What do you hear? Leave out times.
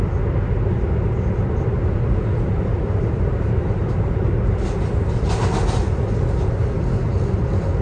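Cabin noise aboard a CR400BF Fuxing high-speed electric multiple unit running along the line.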